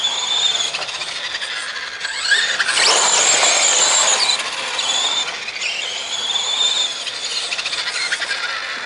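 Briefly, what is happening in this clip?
Radio-controlled scale model car's drive motor and gears whining, the pitch rising and falling over and over as it speeds up and slows down.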